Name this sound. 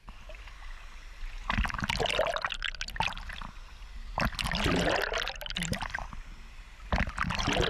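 water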